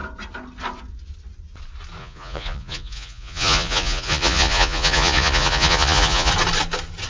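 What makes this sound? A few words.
scraping clay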